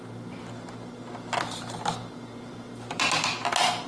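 Wooden Cuisenaire ten rods being set down and lined up side by side on a hundred square, clicking against each other: a few light clicks, then a quick run of clicks near the end.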